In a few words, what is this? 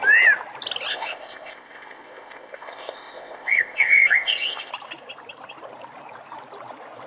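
songbird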